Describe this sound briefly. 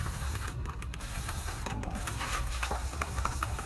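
Aerosol spray paint can hissing in short, repeated bursts as paint is sprayed onto a car wheel, over a steady low hum.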